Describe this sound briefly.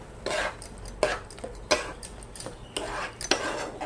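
Flat metal spatula scraping and stirring mashed banana in a frying pan.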